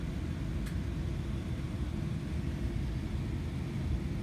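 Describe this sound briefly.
Cabin noise of a Boeing 787-10 taxiing: a steady low rumble from the engines at idle and the aircraft rolling along the taxiway.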